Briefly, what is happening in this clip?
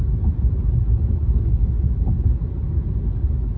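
Steady low rumble of a car driving on a wet freeway in rain, heard inside the cabin: tyre and road noise on wet pavement.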